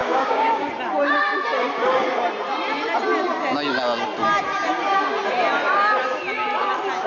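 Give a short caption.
Many voices chattering and calling at once, overlapping into a steady babble that echoes around a large indoor sports hall.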